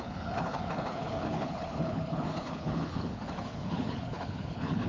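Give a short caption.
Double-stack intermodal freight train passing close by.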